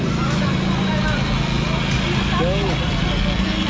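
Busy market hubbub: scattered background voices and chatter over a loud, steady low machine hum.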